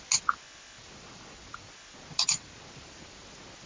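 Computer mouse clicked in two quick pairs, one at the start and another about two and a half seconds in, with near silence between.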